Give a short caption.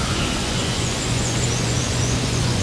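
Outdoor woodland ambience.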